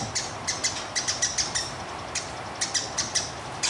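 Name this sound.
sparrow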